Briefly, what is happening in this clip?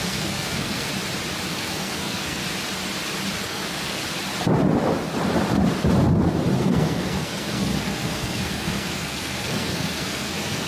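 Heavy rain falling steadily.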